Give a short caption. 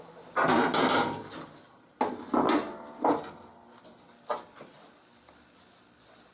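Steel lawn mower blade and spindle washers clanking against the deck spindle as they are fitted by hand.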